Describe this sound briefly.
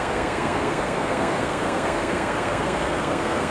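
Steady rush of river water running over rocks and rapids, a constant hiss of moving water.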